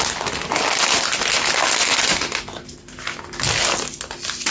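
Thin polyethylene wrapping sleeve crinkling and rustling as it is pulled off a potted kalanchoe by hand. It is busiest in the first two and a half seconds, then settles to fainter, scattered rustles.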